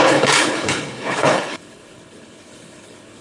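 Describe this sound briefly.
Handling noises from setting up a record player.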